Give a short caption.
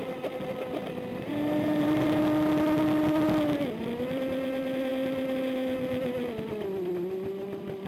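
HobbyKing Bolt twin-hull RC boat's brushless electric motor whining, heard from on board, its pitch rising and falling with the throttle several times.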